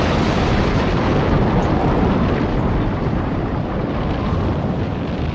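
Continuous roaring rumble of an atomic test explosion's blast wave, steady and easing off slightly near the end.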